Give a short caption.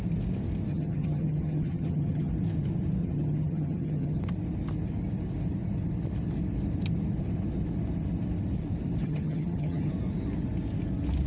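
Steady low rumble of an Airbus A320-family airliner's jet engines and rushing air, heard from inside the cabin on final approach.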